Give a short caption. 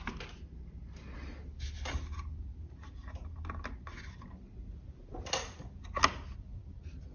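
Light plastic clicks, scrapes and rustles of a faux wood blind's headrail being worked loose from its mounting brackets by hand.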